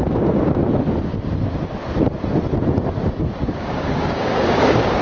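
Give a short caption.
Ocean surf breaking on a sandy beach.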